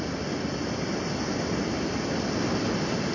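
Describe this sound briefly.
Ocean surf breaking and washing over lava rocks.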